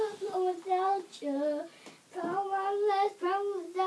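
A young girl singing alone without accompaniment: held, sustained notes in two phrases, with a short breath pause about halfway.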